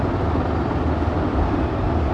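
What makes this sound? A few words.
rumble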